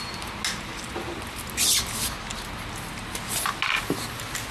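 A few scattered clicks and scrapes of handling, with a louder brief clatter just under four seconds in as metal utensils are picked up off a plate on a concrete ledge.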